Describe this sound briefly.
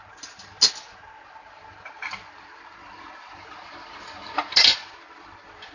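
Dishes and a spoon being handled: a scattering of short, sharp clicks and knocks.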